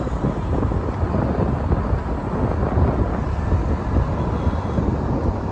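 Wind buffeting the microphone on a moving motorcycle, a steady low rumble of wind and road noise.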